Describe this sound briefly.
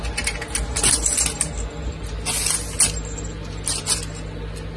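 A cat toy dangling on a string, batted and pawed by a cat: short, irregular bursts of light, high jingling.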